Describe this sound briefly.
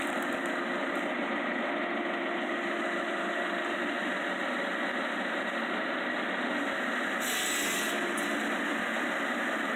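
Firewood processor (log saw-splitter) running steadily under load as it cuts and splits logs.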